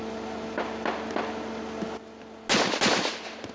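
Gunfire: a few faint, distant-sounding shots in the first half, then two loud shots about a third of a second apart near the end, each trailing off in an echo.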